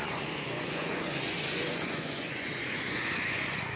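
Heavy diesel truck engine running steadily close by. It grows louder about three seconds in, then fades away near the end.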